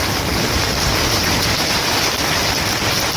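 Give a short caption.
Steady rain falling on garden plants and wet ground: an even hiss dotted with many small drop ticks.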